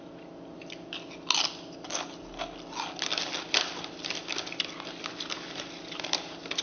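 A Doritos bag crinkling as a hand reaches in and the tortilla chips crunching, heard as a run of sharp crackles for several seconds starting about one and a half seconds in. A faint steady hum lies underneath.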